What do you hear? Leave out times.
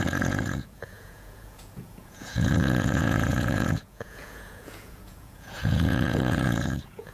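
A sleeping man snoring.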